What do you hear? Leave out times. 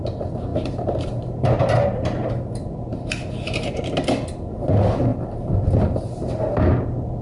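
Cardboard keyboard packaging handled and opened.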